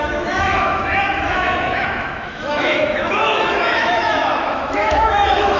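Overlapping shouts of coaches and spectators echoing in a gym during a wrestling bout, with dull thuds of the wrestlers' bodies and feet on the mat near the start and again about four and a half seconds in.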